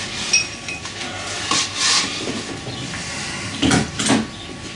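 Light clinks and knocks from handling a hollow 3D-printed ABS part, a paint brush and a glass jar on a bench. There is a short ringing clink about half a second in and two sharper knocks close together about four seconds in.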